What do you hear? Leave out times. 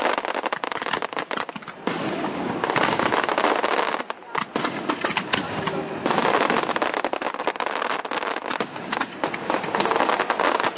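Fireworks display: a dense, rapid crackling and popping of bursting shells.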